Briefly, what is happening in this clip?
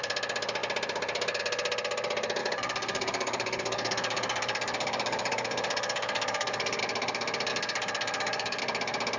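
Ford diesel truck engine running steadily with a rapid, even diesel clatter.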